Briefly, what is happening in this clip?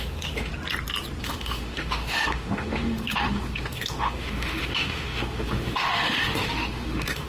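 Close-miked person chewing mouthfuls of a soft-bun hamburger.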